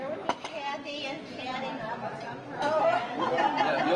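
Several people talking over one another around a dinner table, with a single sharp clink of tableware about half a second in; the voices grow louder about three seconds in.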